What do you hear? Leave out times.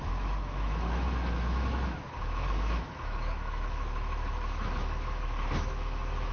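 Diesel engine of a side-loader garbage truck running as it drives up and pulls in to a kerbside bin, with a few short sharp sounds.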